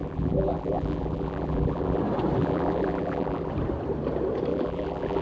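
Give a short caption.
Strong wind buffeting the microphone in gusts, over the wash of sea waves against the shore rocks.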